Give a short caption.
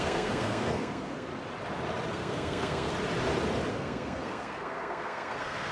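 Small sea waves breaking and washing up a pebble beach.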